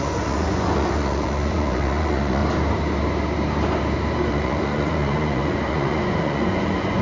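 Inside an electric train pulling away from a station: a steady low hum and rumble, with the motor whine starting to rise in pitch near the end as the train gathers speed.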